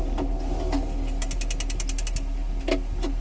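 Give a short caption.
A cooler motor's end cover and stator being fitted together by hand.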